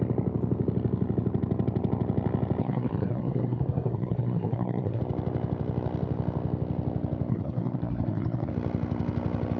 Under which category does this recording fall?
Sound effects > Vehicles